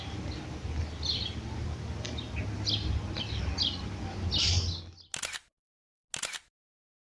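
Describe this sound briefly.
Small birds chirping in scattered short calls over a steady low outdoor rumble.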